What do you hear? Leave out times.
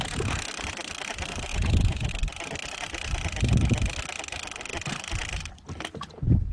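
Water sloshing against a drifting inflatable boat.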